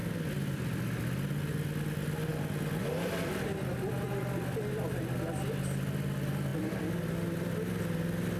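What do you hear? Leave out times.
Superstock 1000 racing motorcycle engines running hard up a hill-climb course, the note stepping between gears.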